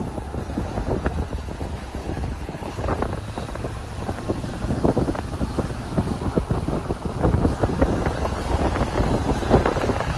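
Wind buffeting a phone's microphone: a gusty low rumble that grows louder near the end.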